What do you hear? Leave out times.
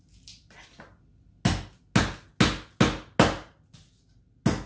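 Kitchen knife chopping garlic cloves on a cutting board.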